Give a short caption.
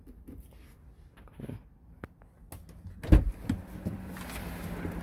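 Handling noises inside a car cabin: a few faint clicks.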